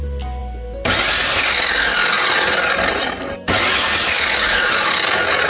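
Compact electric mitre saw running and cutting through thin pine strips three times. Each run starts sharply with a rising high whine as the motor spins up, then the blade bites through the wood.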